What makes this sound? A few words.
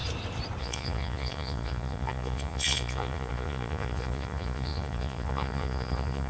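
dog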